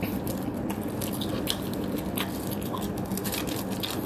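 A person biting into and chewing a piece of fried chicken: a run of small, irregular crunches and mouth clicks, over a faint steady low hum.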